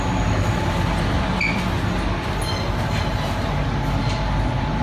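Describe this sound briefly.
Electric suburban train running, heard from inside the carriage: a steady low rumble and hum of wheels and motors.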